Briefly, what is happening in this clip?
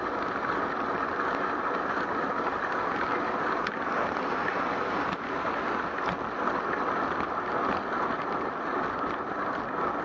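Steady rushing noise of a bicycle riding on a wet road in the rain, heard from a camera on the bike: tyre hiss on the wet pavement, wind on the microphone and car traffic alongside, with a few sharp ticks.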